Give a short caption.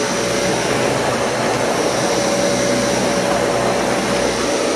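Dyson Cinetic Big Ball bagless upright vacuum running steadily as it is pushed over a woven rug: a constant motor whine over the rush of air.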